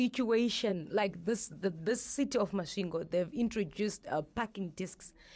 Radio Wezhira, Masvingo, Zimbabwe - Studio workshop conversation...
The recording pictures part of a workshop meeting with four of the young women members of the studio team. Sharon Mpepu, Thabeth Gandire, Chiedza Musedza, and Ivy Chitengedza are coming to the community radio and studio practice from varied professional backgrounds, but now they are forming an enthusiastic team of local journalists. Chiedza, who already came from media practice to the community radio, begins describing a situation they recently faced while gathering information in town… the others join in…